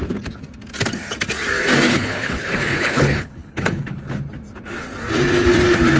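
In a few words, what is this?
reciprocating saw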